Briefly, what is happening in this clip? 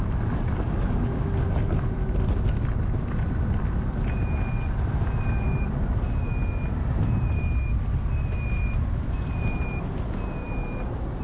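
Trike on the move.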